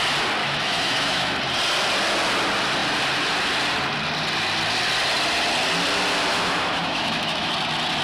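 Monster truck's supercharged V8 engine revving hard, very loud, its pitch rising and falling as the throttle is worked.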